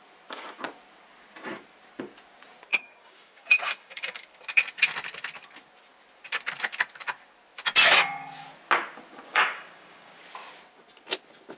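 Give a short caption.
Metal hand tools and drill parts being handled and worked on a wooden workbench, including a bearing puller: scattered clinks, knocks and scrapes.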